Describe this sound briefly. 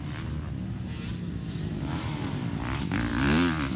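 Four-stroke 450 motocross bike, a 2019 Honda CRF450R fitted with a Yoshimura RS-9 titanium exhaust, revving hard and backing off again and again as it accelerates and shifts around the track, the pitch rising and falling repeatedly.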